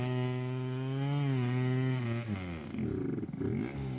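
Trail bike engine revving hard at a high, steady pitch as it climbs a steep muddy slope. About two and a half seconds in, the revs sag and then waver up and down as the bike bogs and struggles to make the hill.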